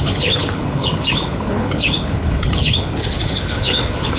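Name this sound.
bird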